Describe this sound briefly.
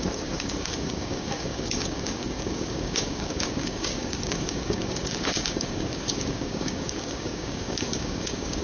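Campfire crackling: irregular sharp pops and snaps over a steady soft hiss of the flames.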